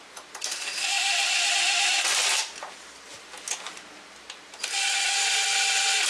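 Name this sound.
cordless drill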